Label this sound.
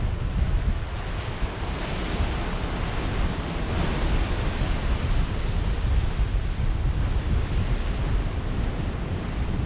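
ocean waves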